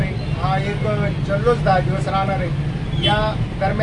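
A man speaking steadily, over a continuous low hum in the background.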